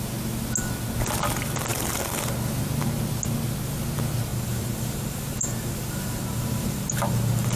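Female northern cardinal bathing in a shallow bird bath: splashing and wing-fluttering in the water about a second in and again near the end. Several sharp, very short high chip notes fall between.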